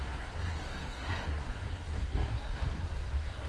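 Low, uneven wind rumble on the microphone over open-water ambience from a boat, with one sharp knock about two seconds in.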